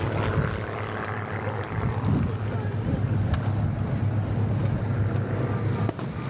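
Engine of an aerobatic propeller plane droning at a distance under a steady rumbling noise, with people's voices in the crowd.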